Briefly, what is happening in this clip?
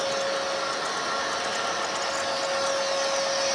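Model trains running on the layout: a steady electric motor whine with the rumble of wheels on the track, growing louder as a passenger train passes close.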